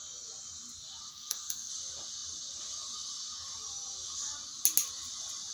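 Two sharp metallic clicks close together about four and a half seconds in, with a smaller click earlier, from a steel orthodontic hand instrument snapping shut while braces are being worked on. Under them runs a faint steady hiss.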